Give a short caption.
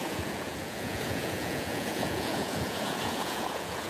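Small sea waves washing in over a rocky shoreline, a steady wash of surf.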